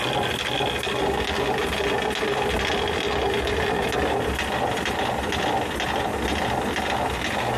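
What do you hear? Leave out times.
Water-powered stone grist mill grinding corn: a steady low rumble from the turning millstone.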